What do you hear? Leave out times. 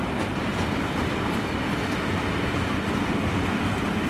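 Freight wagons loaded with steel coils rolling past at speed.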